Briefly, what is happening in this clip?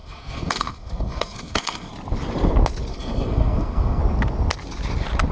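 Wind buffeting the microphone.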